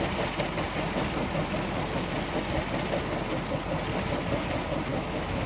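Small wind turbine spinning fast, its blades making a steady whirring with a fast, even beat that sounds like a helicopter.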